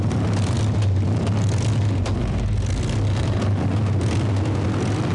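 Vintage racing car engine running loud at steady revs, with dense mechanical and road noise and no change in pitch.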